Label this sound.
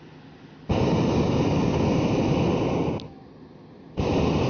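balloon burner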